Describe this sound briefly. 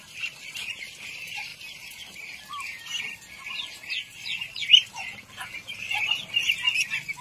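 A cageful of young white Muscovy ducklings peeping continuously, many short high calls overlapping, over a faint low steady hum.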